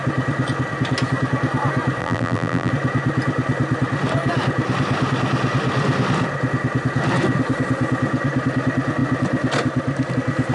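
Vehicle engine idling with a fast, even pulse, and two sharp clicks in the second half.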